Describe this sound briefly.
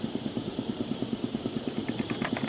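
An engine running steadily at idle, a low, evenly and rapidly pulsing drone, with a few faint clicks scattered through it.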